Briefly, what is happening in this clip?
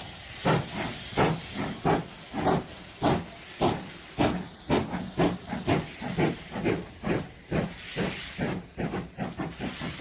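Southern Railway U class 2-6-0 steam locomotive 31806 starting away with a train.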